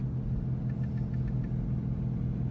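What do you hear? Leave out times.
Dodge Challenger Hellcat's V8 heard from inside the cabin, running steadily while cruising.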